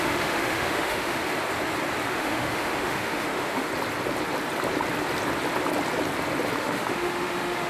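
Egg and potato curry bubbling in a metal pan on the stove: a steady simmering hiss with scattered small pops.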